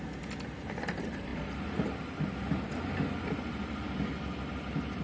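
A stuck bus's diesel engine running steadily, with a few sharp knocks about half a second in.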